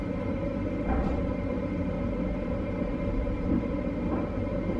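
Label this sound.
inducer motor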